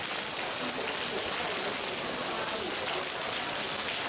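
A hall full of people steadily slapping their hands and bodies together in group paida practice, a dense, even patter with no breaks.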